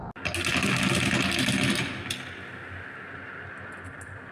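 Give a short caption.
Balls rolling and clattering down a wooden marble run, heard as three spells of dense, rapid clicking with quieter rolling between them.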